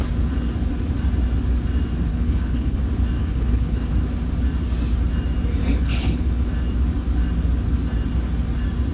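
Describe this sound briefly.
Commuter train running between stations, heard from inside a passenger car: a steady low rumble of wheels on rail.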